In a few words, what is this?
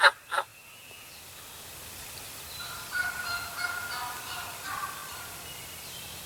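wild turkey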